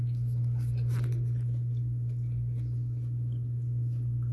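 A person biting into a corn tortilla chicken taco and chewing, with a few sharp crisp bite sounds in the first second or so, over a steady low hum.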